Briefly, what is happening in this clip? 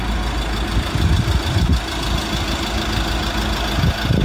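A vehicle engine idling steadily.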